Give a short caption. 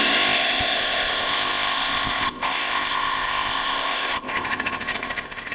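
Sped-up forging of a steel knife blade: runs of hammer blows on hot steel over an anvil, cut between stretches of dense machine noise, ending in a fast run of ringing strikes.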